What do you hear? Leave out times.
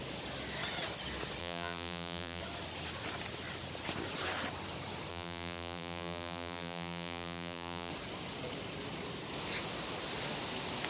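Steady high-pitched chorus of insects, a continuous pulsing buzz.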